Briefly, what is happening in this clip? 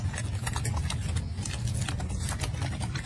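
Golden snub-nosed monkey chewing a mandarin orange: rapid, irregular wet clicks and smacks of its mouth, over a steady low hum.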